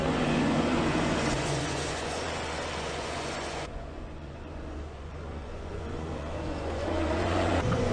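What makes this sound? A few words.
skid steer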